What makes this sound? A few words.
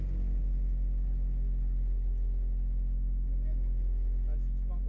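car engine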